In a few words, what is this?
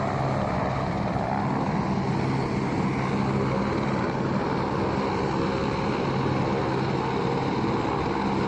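helicopter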